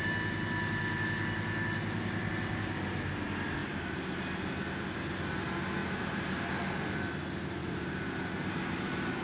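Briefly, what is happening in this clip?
Mobile crane's diesel engine running steadily under load as it lifts and swings a large water tank, its revs shifting a few times.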